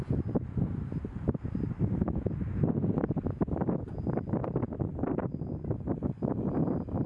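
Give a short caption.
Rotor drone of a TopXGun F10 agricultural spraying multirotor flying, heavily mixed with wind buffeting the microphone.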